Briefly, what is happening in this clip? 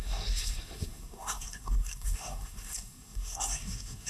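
Broad nib of a Ranga Model 5 fountain pen writing on lined paper, heard close up: a faint, irregular scratching of nib on paper that follows the strokes of the letters, with occasional sharp ticks. The nib runs smoothly with a little feedback and does not scratch.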